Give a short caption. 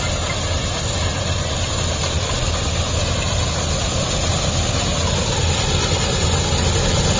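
K.RAMA 1000 combine harvester running while it cuts and threshes standing wheat.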